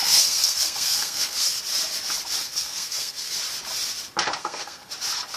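A hand rubbing grease over a metal baking tray: quick back-and-forth rubbing strokes, greasing the tray before the dough pieces are set on it.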